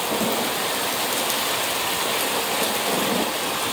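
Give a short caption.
Heavy rain pouring steadily in a thunderstorm.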